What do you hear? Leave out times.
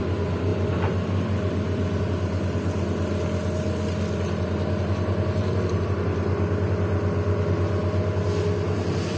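Hitachi hydraulic excavator's diesel engine running steadily under load as it digs and swings sand and gravel.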